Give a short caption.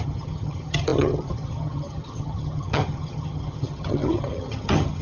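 Lemon halves squeezed by hand, juice dripping into a glass mixing bowl of beaten egg and milk.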